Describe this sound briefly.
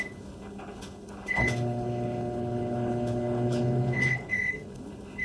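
Microwave oven keypad beeping as buttons are pressed.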